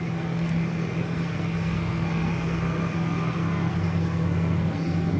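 Brinjal bajji deep-frying in a kadai of hot oil: a steady, faint sizzle over a constant low hum, the fritters nearly golden brown.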